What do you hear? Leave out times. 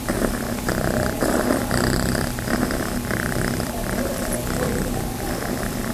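A young kitten purring steadily and close up while it kneads and suckles at a cloth shirt, the comfort behaviour of a kitten looking to nurse. Soft scratchy rustling of the fabric under its paws comes in short repeated strokes.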